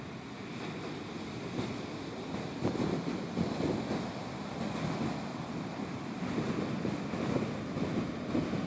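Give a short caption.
Ocean surf from large breaking waves, with foam washing up a sandy beach: a continuous rush of water noise.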